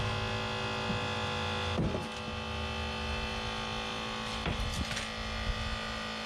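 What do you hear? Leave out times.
Steady mechanical hum of rescue equipment running at a car extrication.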